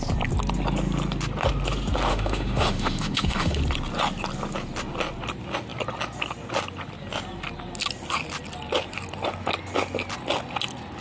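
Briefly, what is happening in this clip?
A person chewing and crunching raw cucumber and chili-sauced chicken offal, with many short, irregular crunches.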